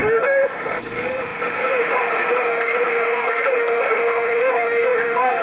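President HR2510 radio's speaker carrying faint, garbled voices of distant stations over steady static, the sound narrow and tinny, with a few steady whistling tones underneath.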